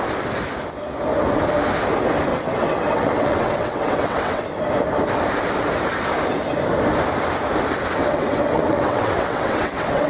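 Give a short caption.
Autorack freight cars rolling past close by: a steady rumble and clatter of steel wheels on rail.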